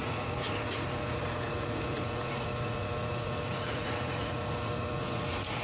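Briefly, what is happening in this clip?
Steady electrical hum, with a few faint clicks and rustles from paracord being wrapped and pulled tight around a paddle shaft.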